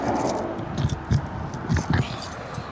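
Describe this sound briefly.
A bunch of keys jangling, with a series of sharp clicks and knocks as a key works the lock of a camper trailer's exterior storage compartment door and the door is opened.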